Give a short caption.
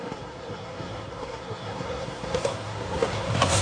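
JR Shikoku 2700 series diesel multiple unit approaching and passing close by, growing steadily louder.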